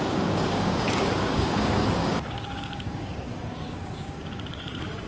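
Steady rough outdoor noise with one sharp click about a second in, then it cuts off abruptly about two and a half seconds in. After that, short rapid pulsed trills from small calling animals repeat every second or so over a quieter background.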